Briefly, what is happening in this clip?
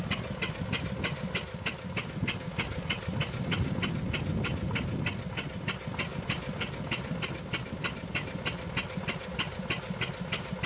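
The 16 hp gasoline engine of a 1907 Waterous horse-drawn fire engine running steadily to drive its pump.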